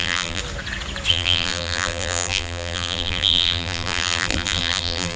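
Short high-pitched animal calls repeated irregularly, with a brief rapid trill about three seconds in.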